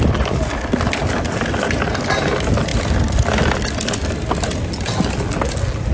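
Scattered footsteps and light clicks of several people walking on a paved path, over a steady outdoor background noise.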